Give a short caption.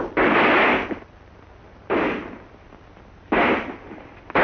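Handgun shots in a gunfight: about a dozen sharp bangs at uneven intervals, each with a short echoing tail.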